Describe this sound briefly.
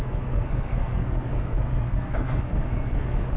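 A steady low rumble throughout.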